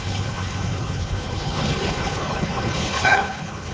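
A short vehicle horn beep a little over three seconds in, over a steady low rumble of street traffic.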